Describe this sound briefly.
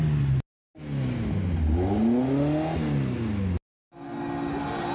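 Historic competition cars' engines, heard in several short clips cut together. They rev hard, and their pitch climbs and falls again and again as the throttle is blipped and the cars pull away and pass.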